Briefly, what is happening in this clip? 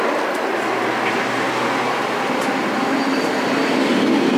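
A vehicle passing outside.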